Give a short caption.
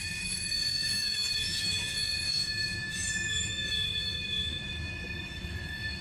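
Freight train of hopper cars rolling past, its wheels squealing on the rails in several steady high tones over a continuous low rumble of the cars.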